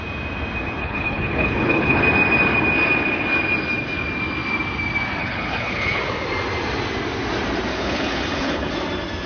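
Jet engines of a four-engine Boeing 747-400 freighter at takeoff power as it climbs away: a loud, steady roar with a high whine that slides slowly down in pitch. The roar eases off near the end.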